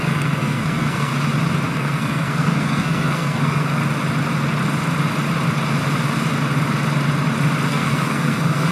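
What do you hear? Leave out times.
Combine harvester's engine running steadily as it cuts wheat, an even low hum with a haze of machine noise over it.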